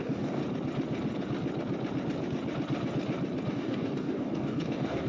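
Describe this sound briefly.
Small motor-driven outrigger boat's engine running steadily at a constant speed, with a rapid, even beat.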